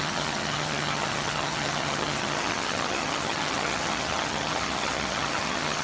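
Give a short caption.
Rushing whitewater of a mountain creek running over rocks: a steady, even rush.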